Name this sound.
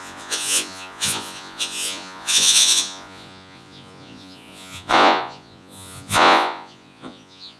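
vegetable peeler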